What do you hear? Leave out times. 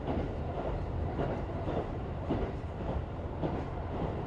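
Diesel railcar heard from inside the passenger cabin. The engine drones steadily under power.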